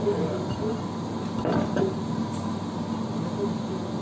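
Two sharp clinks of hard pieces against a ceramic plate as nuts are picked off it by hand, the first about one and a half seconds in and the second just after, over a steady low hum.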